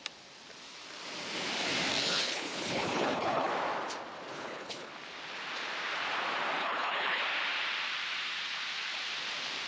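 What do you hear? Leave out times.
Waves breaking and washing over a shingle beach, in three swells that rise and fall.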